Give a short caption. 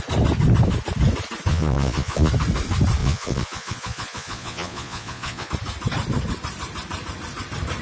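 VST Shakti power tiller's single-cylinder diesel engine running with a rapid, even chug as it pulls a stone-weighted rake attachment through loose soil.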